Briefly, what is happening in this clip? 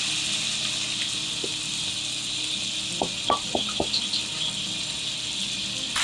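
Seafood simmering in a frying pan, a steady bubbling hiss with occasional clicks of clam and mussel shells.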